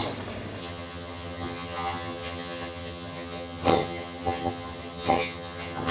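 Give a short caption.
Battered chicken frying in a deep fryer, the oil sizzling steadily. A metal slotted spoon clinks several times against the fryer pot as pieces are scooped out.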